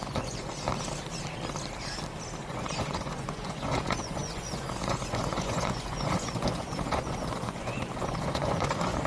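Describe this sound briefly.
Footsteps crunching on a dirt or gravel path, irregular and continuing throughout.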